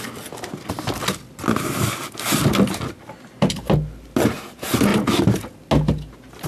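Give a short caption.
Cardboard shipping case being torn open and its sealed hobby boxes taken out and handled: irregular tearing and rustling of cardboard and tape, with sharp knocks as boxes are set down.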